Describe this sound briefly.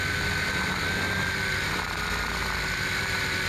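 Small camera drone's electric motors and propellers whining steadily, heard from the camera on board; the pitch wavers up and down as the drone holds and adjusts its position in a hover.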